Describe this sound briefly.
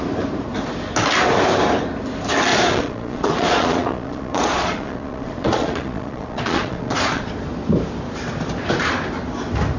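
A series of irregular short rustles and scrapes from art materials being handled, paper and tape moved about on the floor and against the wall, over a faint steady hum.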